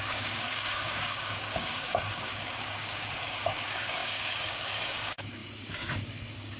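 Spatula stirring hot toasted flour in a pan as grape molasses (pekmez) is added, with a steady sizzling hiss and a few faint scrapes.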